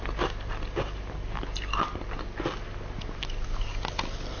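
Ice dusted with matcha powder being bitten and chewed close to a clip-on microphone: a run of irregular sharp crunches, the loudest about two seconds in.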